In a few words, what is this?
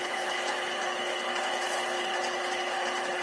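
drill press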